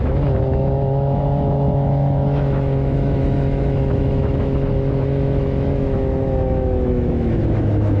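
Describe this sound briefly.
Sand buggy's engine heard from the cockpit while driving over dunes.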